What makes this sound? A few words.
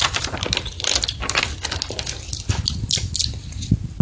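eating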